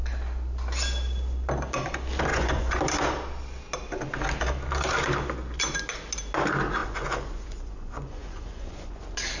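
Small metal parts clinking and rattling in several irregular bunches as a sliding patio door's latch plate and its screws are handled, taken off and turned around. A steady low hum runs underneath.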